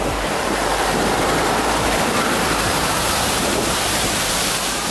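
Steady rushing spray of wheels ploughing through floodwater covering the road, with wind on the microphone; it swells after about a second as a van passes through the water, throwing up spray.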